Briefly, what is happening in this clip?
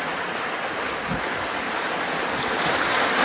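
Small waves washing in over dark shoreline rocks.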